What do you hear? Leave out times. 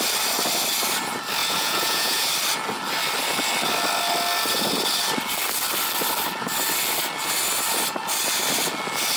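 Turning gouge cutting a spinning wood blank on a wood lathe: a steady hiss of wood being shaved off, broken now and then by short gaps.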